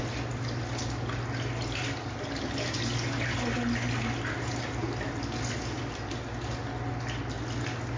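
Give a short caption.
Water from a sink tap running and splashing over a small wet dog being rinsed in a bathroom sink, with a couple of brief knocks along the way.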